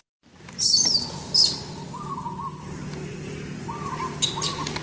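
High-pitched animal chirps: two loud, short ones about a second in, then several brief rising-and-falling whistled calls over a steady outdoor background. The sound cuts out briefly just after the start.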